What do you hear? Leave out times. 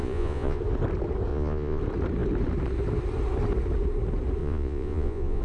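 Wind rushing over the microphone of a camera on a bicycle racing at speed: a loud, steady rumble and rush.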